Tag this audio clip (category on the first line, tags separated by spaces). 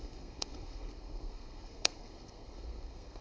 Sound effects > Human sounds and actions
atmophere recording field